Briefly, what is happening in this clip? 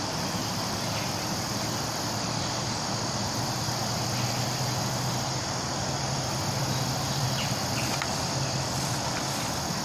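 Steady chorus of insects such as crickets, a continuous high trill, with a few sharp isolated clicks scattered through.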